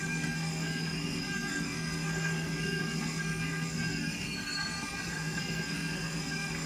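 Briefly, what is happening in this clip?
Desktop CNC milling machine's 1.5 kW high-speed spindle running while its cutter mills a metal block under coolant mist: a steady machine whine made of several held tones over a hiss.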